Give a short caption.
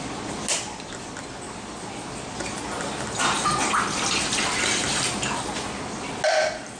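Hand can opener and a can of chicken broth being worked.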